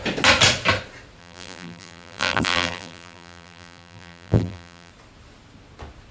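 Handling noise as a computer monitor is adjusted on a desk: two short bursts of rattling and scraping, in the first second and near the end of the third, then a single thump about four and a half seconds in.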